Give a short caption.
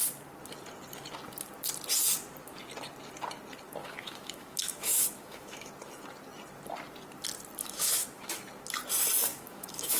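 A person slurping and chewing jjajangmyeon (black-bean-sauce noodles) close to the microphone, the noodles soggy and swollen from sitting.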